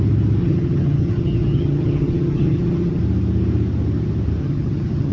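A steady low engine rumble with an even hum, like a motor vehicle running, easing off slightly toward the end.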